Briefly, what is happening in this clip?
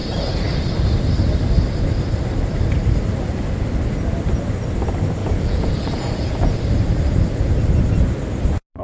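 Steady low wind rumble on the microphone over open water.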